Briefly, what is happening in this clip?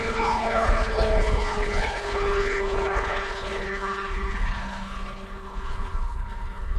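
Skymaster radio-controlled aerobatic model airplane flying overhead.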